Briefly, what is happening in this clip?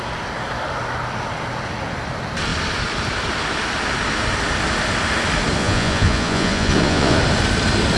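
British Army MAN SV military truck driving past on a wet road.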